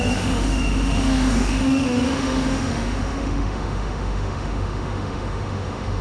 train, station
on train station